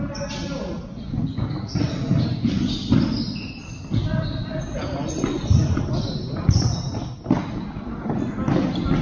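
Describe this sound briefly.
Futsal match in a large indoor hall: the ball knocks repeatedly as it is kicked and bounces on the court, amid players' shouted calls that echo around the hall.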